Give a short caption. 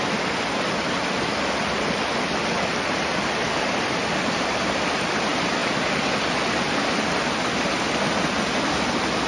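Rain-swollen mountain stream rushing and cascading over rocks below a small waterfall, a steady, even wash of water running high after days of rain.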